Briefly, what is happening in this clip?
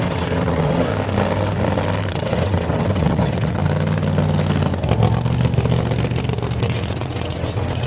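A supercharged V8 burnout Chev of about 2000 hp revving hard through a burnout, over the hiss of spinning tyres.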